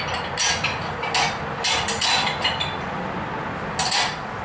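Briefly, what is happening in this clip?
Steel parts of a manual tire changer clinking and knocking against each other and the wheel rim as they are fitted together.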